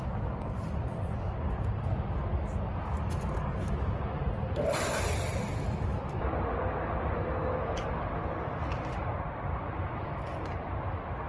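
Log splitter's electric motor and hydraulic pump running with a steady low hum, with a brief louder hiss about four and a half seconds in.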